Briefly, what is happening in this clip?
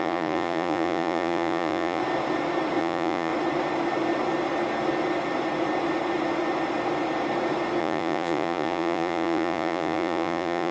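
Steady in-flight cabin noise of a Boeing 737-800 heard beside its CFM56-7B turbofan engine: an even rush of engine and airflow with a low hum and a thin high tone held throughout.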